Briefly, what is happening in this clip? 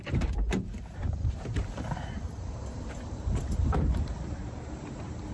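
A few sharp knocks and thumps.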